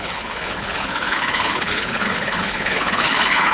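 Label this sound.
steam train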